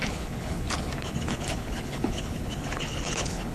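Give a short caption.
Sheets of paper rustling and being handled, with scattered light taps and clicks, as a document is leafed through and signed with a pen.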